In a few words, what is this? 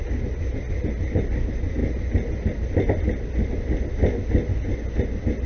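sandpaper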